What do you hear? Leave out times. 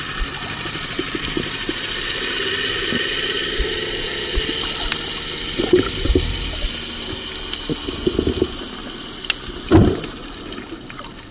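Underwater sound picked up by a submerged camera.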